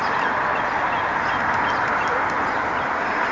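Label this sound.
ambient noise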